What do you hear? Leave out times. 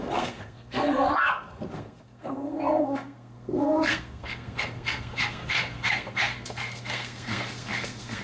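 A chihuahua barking and growling again and again in bursts.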